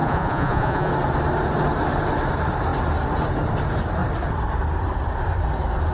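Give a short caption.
Heavy six-wheeled military trucks driving slowly past, their engines running steadily.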